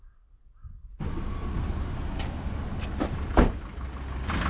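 Motorcycle riding through traffic: steady engine, road and wind noise that cuts in suddenly about a second in, with a few sharp clicks over it.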